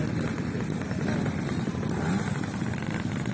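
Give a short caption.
Trials motorcycle engine running at low revs with repeated throttle blips.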